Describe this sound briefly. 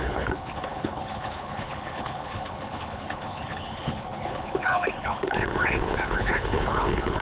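Hoofbeats of a horse cantering on sand arena footing.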